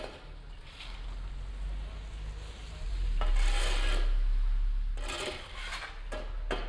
budapest, tüzolto utca, cleaning the street from snow and ice
in the morning - a group of man cleaning the street from snow and ice
international city scapes and social ambiences